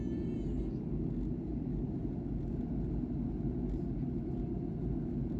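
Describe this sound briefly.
Steady low roar of a Boeing 737-800's cabin in flight: CFM56-7B engine and airflow noise heard from a seat near the wing, unchanging throughout.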